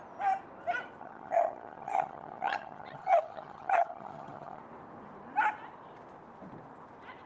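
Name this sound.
dog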